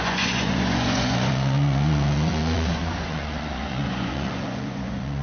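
A motor vehicle's engine running close by, a steady low drone whose pitch rises slightly and then dips about four seconds in.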